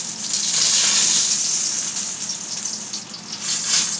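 Hot oil sizzling in a skillet of frying kingfish steaks. It swells about a second in and again near the end, then dies down.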